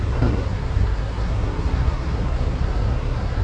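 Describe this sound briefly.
Porsche Cayenne SUV idling and creeping forward at low speed, a steady low engine rumble.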